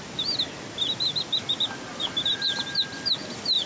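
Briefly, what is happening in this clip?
Days-old chicks peeping almost without pause, a string of short, high chirps that each fall in pitch.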